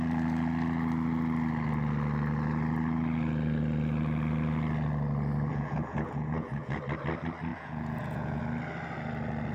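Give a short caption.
Leyland 411 diesel engine of a loaded truck running under load, a steady low engine hum.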